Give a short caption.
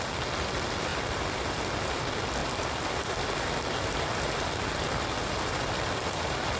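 Heavy rain falling steadily on a wet paved street, a continuous even hiss and patter.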